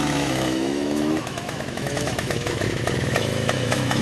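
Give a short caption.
Vintage trials motorcycle engine revving up and down over and over, close by, as the bike is ridden over rough, steep ground.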